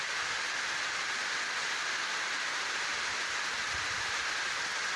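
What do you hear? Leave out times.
Heavy rain pouring down steadily on rooftops and plants: a dense, even hiss.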